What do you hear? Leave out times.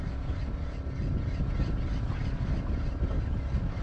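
An engine running steadily, a low even drone with a constant hum.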